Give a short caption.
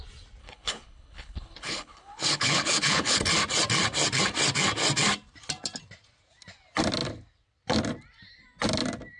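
Dry tree root being cut by hand with a metal-bladed tool.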